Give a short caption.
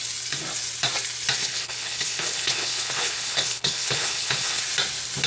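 Eggs frying in butter and oil in a wok with a steady sizzle, while a wooden spatula scrapes and clicks against the pan many times at an irregular pace.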